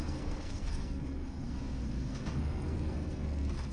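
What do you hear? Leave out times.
Motorhome's engine and road noise heard from inside the cab while driving: a steady low drone whose pitch steps up and down as the vehicle slows and speeds up.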